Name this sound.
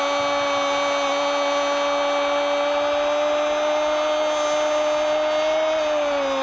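commentator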